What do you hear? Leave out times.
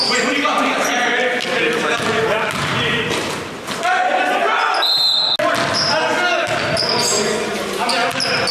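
Basketball bouncing on a hardwood gym floor during play, under continuous voices echoing in a large hall.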